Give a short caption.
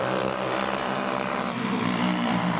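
Racing go-karts with Briggs & Stratton Animal four-stroke single-cylinder engines, revving hard with the pitch repeatedly rising and falling as the karts accelerate and lift through the laps.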